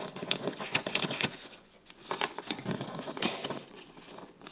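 Irregular rustling and small ticks of fingers handling paper football stickers close to the microphone.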